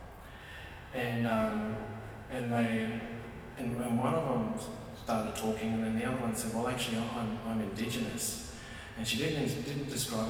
neoscenes: Talking Blak - Tony Birch - neoscenes: Talking Blak - Vernon Ah Kee